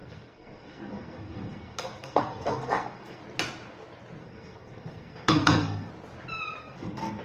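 Metal spoon stirring chicken adobo in a frying pan, knocking and scraping against the pan several times, loudest a little past halfway. Near the end comes a short, high-pitched call lasting under half a second.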